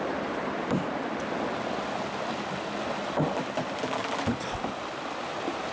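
Mountain stream rushing steadily over rocks and a small cascade, with a few short knocks about a second in and again past the middle.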